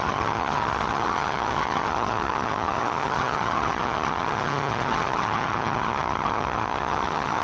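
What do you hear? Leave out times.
Steady motorway traffic noise: the tyres and engines of cars, vans and articulated lorries passing at speed, blending into one continuous wash with no single vehicle standing out.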